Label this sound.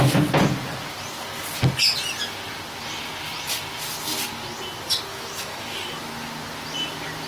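chair cover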